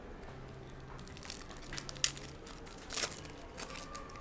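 Foil wrapper of a trading-card pack being crinkled and torn open by hand, with two sharp rips about two and three seconds in.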